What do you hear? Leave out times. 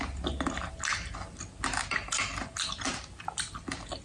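Close-miked eating: a person biting and chewing meat off a sweet-and-spicy mutton chop, with many sharp, irregular mouth clicks throughout.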